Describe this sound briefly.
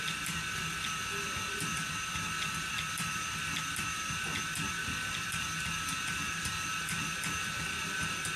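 Phoenix electric spinning wheel (motor spinner) running at a slow, steady speed, its motor and whirling flyer giving a steady whir with several high tones, with irregular light clicks as short-staple cotton is spun onto it.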